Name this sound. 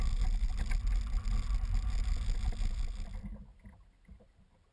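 wind noise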